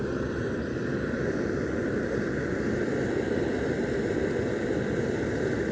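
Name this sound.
gas burner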